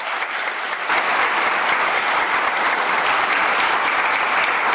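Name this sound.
crowd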